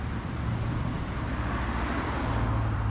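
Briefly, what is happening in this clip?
Street traffic: motor vehicles pass one after another over a steady low engine rumble.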